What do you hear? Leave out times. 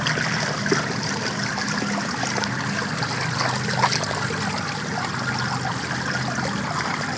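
Swimming pool water trickling steadily, with a few faint clicks scattered through.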